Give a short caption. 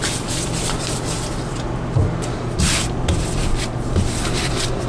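Kitchen work sounds of hands handling dough and scraping flour across a metal work counter, with scattered knocks and clatters over a steady low appliance hum.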